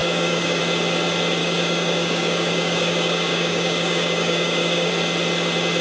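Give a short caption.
Fan of a YiHua 853D hot air rework station running steadily, a low hum with an even airy hiss, blowing through the parked handpiece to cool the heater down after use.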